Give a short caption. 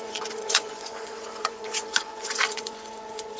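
Small metallic clicks and scraping as a spin-on oil filter is cut open with a filter cutter and its pleated paper element is pried out of the steel can.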